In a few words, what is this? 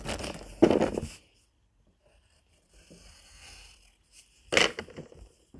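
pencil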